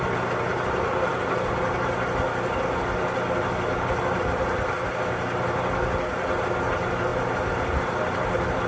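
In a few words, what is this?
drill press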